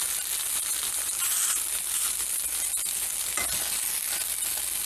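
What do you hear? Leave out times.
A burger sizzling as it reheats in a nonstick frying pan, with a utensil clicking and scraping against the pan now and then.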